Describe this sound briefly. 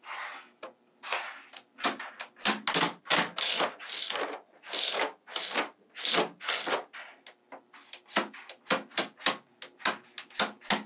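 Small metal magnetic balls clacking against each other as sheets of them are handled and snapped together. First come about six short rattling bursts of rapid clicks.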